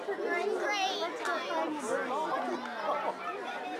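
Several children and adults talking over one another, with a short, high, wavering squeal about a second in.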